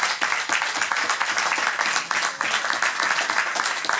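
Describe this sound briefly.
Audience applauding steadily.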